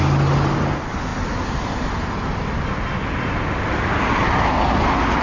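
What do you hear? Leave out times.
Urban street traffic noise: a steady wash of passing cars.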